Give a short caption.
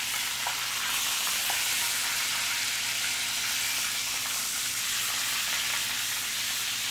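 A large piece of beef sirloin searing in hot oil in a stainless steel frying pan, sizzling steadily.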